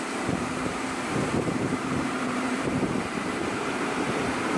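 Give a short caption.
Inland motor cargo ship's diesel engine running steadily as the ship moves slowly through the lock, a constant drone with a low hum.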